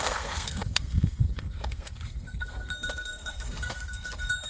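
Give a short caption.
Laundry being washed by hand in a plastic tub of water: sloshing and wringing of wet clothes.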